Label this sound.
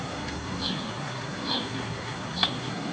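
bird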